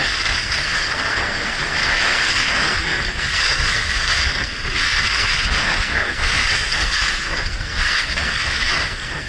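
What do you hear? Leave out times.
Skis sliding and carving on the artificial snow of an indoor slope: a steady scraping hiss that swells and fades with the turns, over a low rumble.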